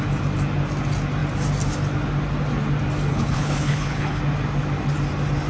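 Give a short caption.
A steady low hum runs underneath.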